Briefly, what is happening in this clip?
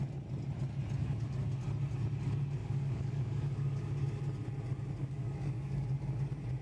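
1951 Chevrolet pickup truck's engine idling steadily, a constant low hum.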